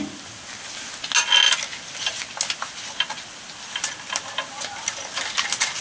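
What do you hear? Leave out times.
Scattered light metallic clicks and clinks, irregular and sharp, from the piston and rings of a Yamaha SRX600 engine being handled on a wooden support block over the crankcase.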